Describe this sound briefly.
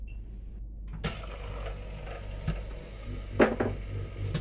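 BST-1 PRO OCA laminating machine starting up after a touchscreen beep.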